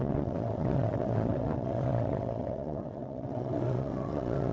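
Motorcycle engine running steadily at low road speed while riding, heard from the handlebars, with no sharp revving.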